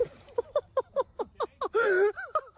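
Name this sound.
laughter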